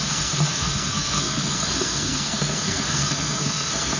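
Kitchen sink faucet running in a steady stream as a wig on a mannequin head is rinsed of leftover conditioner.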